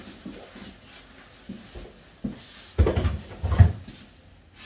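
A few soft knocks and shuffling, then two dull thumps about a second apart, three seconds in, as things are handled and set down on a wooden workbench.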